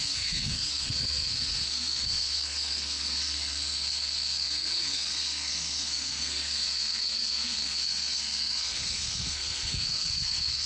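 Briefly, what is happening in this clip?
Insects chirring in a steady, high-pitched chorus, with a few low rumbles underneath.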